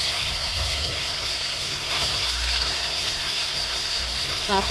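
Masala-marinated chicken pieces sizzling steadily in hot oil in a kadai, frying just begun.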